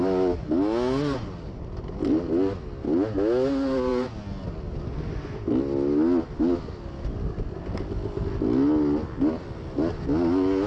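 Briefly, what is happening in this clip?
Beta off-road dirt bike engine revving up and down again and again as the throttle is worked.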